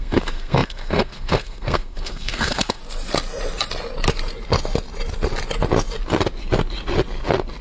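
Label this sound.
ice crunching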